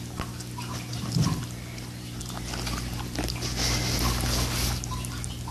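Pet rabbit biting and chewing a cherry, faint small chewing sounds. A single sharp click comes about half a second in and a low thump about one and a half seconds in, over a steady low hum.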